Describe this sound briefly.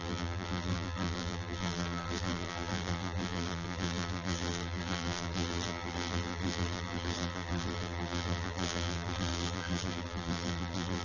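Loaded freight train of open-top gondola wagons rolling steadily past at close range: a continuous loud rumble of wheels on rail with frequent clicks and clacks as the wheels run over rail joints.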